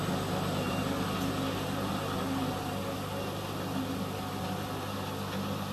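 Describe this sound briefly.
Several Hotpoint washing machines running a spin-only cycle together.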